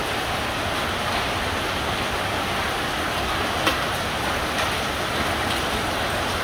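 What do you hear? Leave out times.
Heavy downpour mixed with pea-sized hail.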